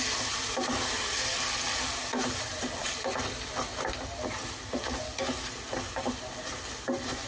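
Mexican red rice frying with tomato in a stainless steel pot, sizzling while a wooden spoon stirs and scrapes through it, with scattered knocks of the spoon against the pot. The sizzle is strongest at first and eases off.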